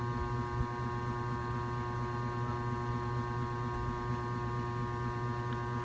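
Steady machine hum: a low drone with several high, steady tones above it. One soft tap about half a second in.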